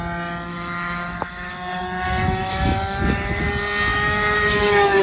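The 20cc two-stroke gasoline engine of a homemade RC profile plane in flight, a steady buzzing drone that creeps slightly up in pitch, then drops sharply in pitch near the end.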